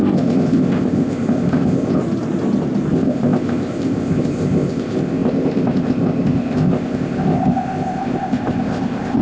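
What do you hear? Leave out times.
Tokyo Monorail train running at speed, heard inside the car: a steady rumble from its rubber tyres on the concrete guideway beam, broken by irregular knocks.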